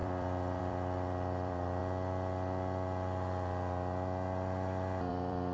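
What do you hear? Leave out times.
Paramotor engine and propeller running steadily at flying power. The engine note sags and recovers a couple of times as the throttle is eased, and the sound jumps abruptly at a few points.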